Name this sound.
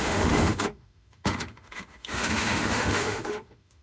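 shovel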